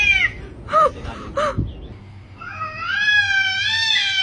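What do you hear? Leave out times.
Domestic cats yowling: a few short meow-yowls falling in pitch.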